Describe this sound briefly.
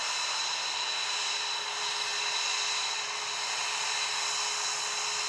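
Lockheed F-22 Raptor's twin Pratt & Whitney F119 turbofans at taxi power: a loud, steady jet whine and rush of air.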